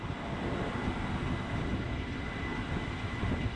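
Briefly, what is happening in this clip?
Rhaetian Railway ABe 8/12 Allegra electric train running downhill through curves, heard from a carriage window: a steady rumble of wheels on rail.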